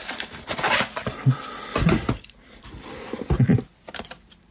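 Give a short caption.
Betamax tapes and cardboard being handled inside a box: scattered light clicks, knocks and rustling, with a couple of brief pauses.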